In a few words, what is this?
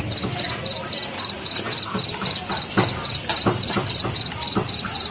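cricket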